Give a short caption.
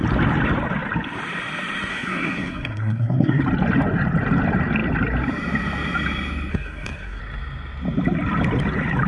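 A scuba diver breathing through a regulator underwater.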